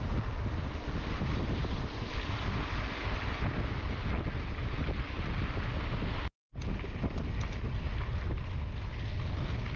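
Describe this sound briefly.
Wind buffeting the microphone of a handlebar-mounted action camera on a moving mountain bike, mixed with tyre noise on a gravel road.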